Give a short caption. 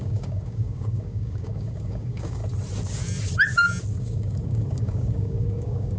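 Toyota Vios engine and road noise heard from inside the cabin while driving.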